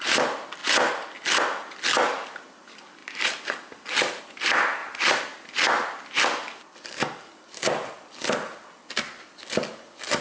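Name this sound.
knife chopping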